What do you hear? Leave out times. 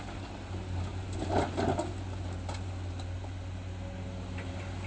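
Komatsu PC210 hydraulic excavator's diesel engine running steadily while its steel bucket knocks and scrapes against boulders with scattered sharp clacks.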